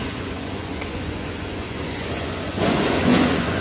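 Low store background hum with a soft click about a second in, then brief light jingling and clinking a little after two seconds and again near three seconds as small Christmas ornaments are handled on a store shelf.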